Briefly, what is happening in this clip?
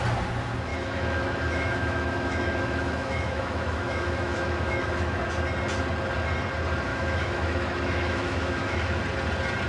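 Amtrak passenger train running on the rails: a steady rumble with wheels clacking rhythmically over the track.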